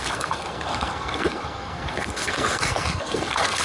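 Labrador puppy wading in shallow lake water, its paws splashing and sloshing in small, irregular splashes.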